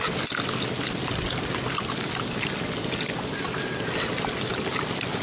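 A boat engine running steadily with a low drone, and a few sharp clicks in the first half second.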